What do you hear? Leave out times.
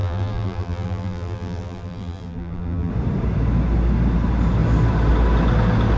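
Diesel engine of a rail vehicle running close by.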